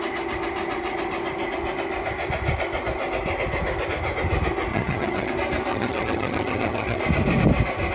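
G-scale model locomotives running, with a steady engine-like drone and held tones throughout, and a short louder burst about seven and a half seconds in.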